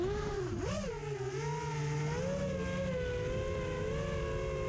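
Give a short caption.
Quadcopter's T-Motor F40 Pro II brushless motors spinning 6-inch three-blade props: idling.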